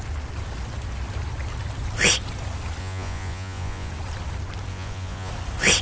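Steady low rumble under an even hiss, with two short rising swoops about three and a half seconds apart, one about two seconds in and one near the end.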